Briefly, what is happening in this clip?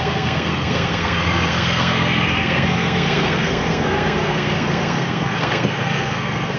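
Motorcycle engine running at riding speed with steady road and wind noise, heard from the ridden bike itself.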